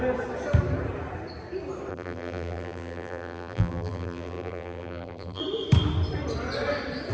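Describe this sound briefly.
Volleyball rally in a large, echoing gym: a ball is hit and thuds on the floor again and again, with sharp knocks scattered through the sound.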